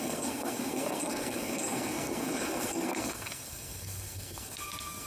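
LEGO model locomotive of the Union Pacific Big Boy running on plastic LEGO track: a faint motor whir with light clicking of the wheels over the track, which drops away about two-thirds of the way in as the train comes to a stop. A few light clicks follow near the end.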